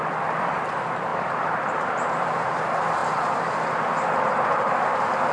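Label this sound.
outdoor ambience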